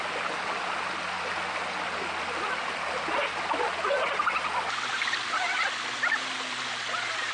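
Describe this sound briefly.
Shallow river water running steadily over rocks, with a few brief small splashes.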